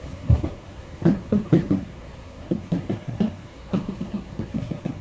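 Soft, irregular knocks and taps, coming quicker and lighter through the second half.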